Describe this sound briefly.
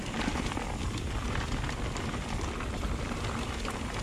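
Electric mountain bike descending a rough, loose-stone track: knobby tyres rumbling and crunching over gravel, with many small clicks of stones flicked up off the wheels, under steady wind rush on the microphone.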